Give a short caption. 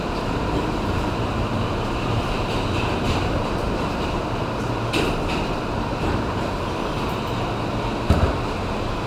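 R160B subway car running at speed through a tunnel, heard from inside the car.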